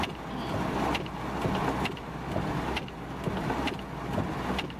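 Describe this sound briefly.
Heavy rain pelting a car.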